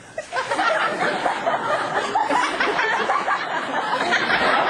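Audience laughing, many voices at once, breaking out about half a second in and staying loud.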